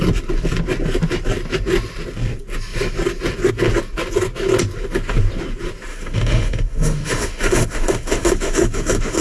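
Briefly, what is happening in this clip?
Ribbed floor carpet being trimmed with a blade and pressed into place on a combine cab floor: irregular scraping, rubbing and clicking of the tool and the mat.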